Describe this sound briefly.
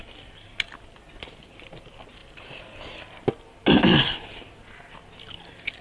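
A person eating by hand close to the microphone.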